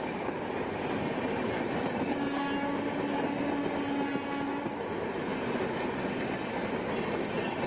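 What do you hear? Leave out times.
Passenger coaches rolling past at speed, with a steady rumble and the clatter of wheels over rail joints.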